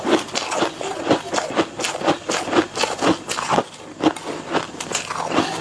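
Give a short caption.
Close-miked eating: wooden chopsticks clicking and scraping against a bowl rim as food is shovelled into the mouth, with constant fast clicking and crackling of chewing.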